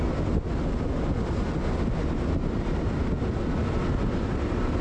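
Can-Am Maverick X3 side-by-side driving off-road: a steady, loud engine drone mixed with ride and wind noise.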